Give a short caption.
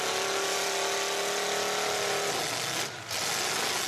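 Several demolition derby cars from the 1980s class running and revving hard together as they drive at each other in the arena, engine pitches rising and falling over one another throughout.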